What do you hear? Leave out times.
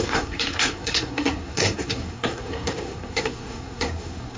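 Clicks and knocks from handling the hinged lens door of a 3M traffic signal head as it is swung shut and latched.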